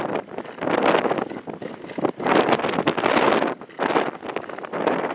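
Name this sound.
wind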